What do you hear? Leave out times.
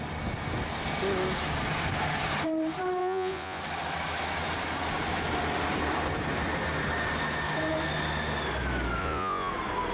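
Northern Class 158 and Class 153 diesel multiple units moving through the station, diesel engines running steadily.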